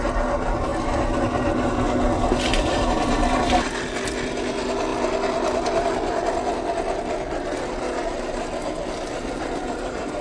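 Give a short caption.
Small electric motor and gearbox of a 1/12-scale MN128 RC Jeep Rubicon crawler whining steadily as the truck drives over dirt and rocks.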